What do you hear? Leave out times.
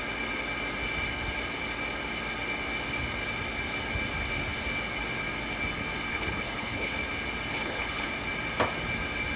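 A steady machine hum with several faint high whining tones over a low rumble.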